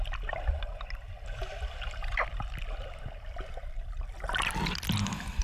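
Pool water heard with the camera's microphone underwater, muffled through its waterproof housing: a steady gurgling wash with small clicks. About four and a half seconds in, a louder splash as the camera breaks the surface.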